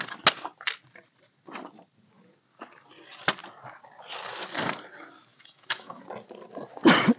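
Camp-setup handling noise: a plastic tarp rustling as it is spread, and dry wooden sticks clicking and clattering as they are handled on the ground. A few loud knocks come near the end.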